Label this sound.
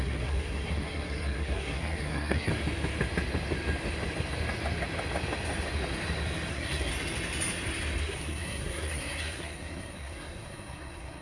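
freight train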